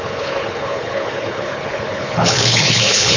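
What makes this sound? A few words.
water tap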